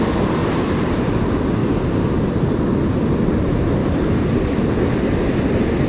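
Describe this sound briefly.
Steady wash of ocean surf with wind buffeting the microphone, an even noise that holds level throughout.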